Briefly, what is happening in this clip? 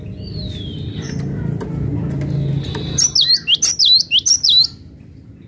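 Cinereous tit (gelatik batu) singing.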